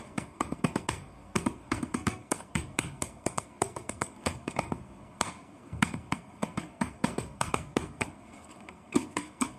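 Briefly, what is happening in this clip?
A single can played with the hand as a drum kit.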